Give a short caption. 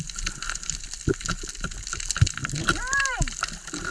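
Underwater sound picked up by a diver's camera over a reef: many irregular sharp clicks and knocks over a steady water noise.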